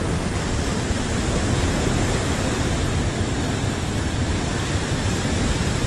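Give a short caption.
Sea surf breaking and washing over rocks.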